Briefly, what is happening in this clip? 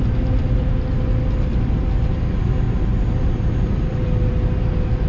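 Claas Jaguar 950 self-propelled forage harvester running steadily under load while cutting maize, heard from inside its cab: a constant heavy engine drone with a steady hum from the machine.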